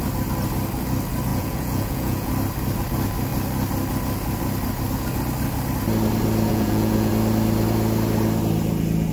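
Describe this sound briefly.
Volvo Penta 4.3GL V6 boat engine running steadily at low speed on a test run after its alarm temperature sensor was replaced.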